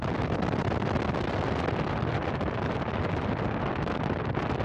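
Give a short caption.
Steady rush of wind over the microphone of a camera mounted outside a moving car, mixed with road noise.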